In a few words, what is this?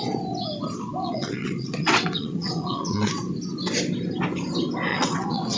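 kitten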